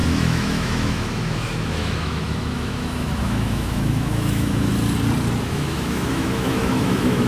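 A motor vehicle's engine running, a low steady drone that drifts slightly in pitch.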